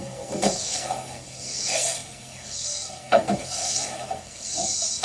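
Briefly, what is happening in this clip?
Plastic pipes being fed through drilled holes in wooden boards: irregular scraping and rubbing of pipe against wood.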